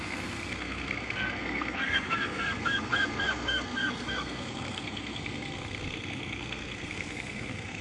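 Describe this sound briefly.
Steady drone of a fishing boat's engine.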